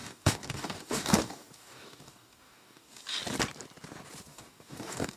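A wolf carcass is dropped into a plastic pull sled, with two loud knocks about half a second in. Further knocks and rustling follow as it is shifted into place in the sled.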